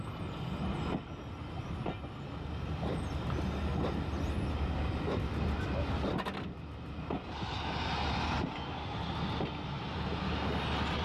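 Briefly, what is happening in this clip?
Passenger coaches of a train rolling slowly past.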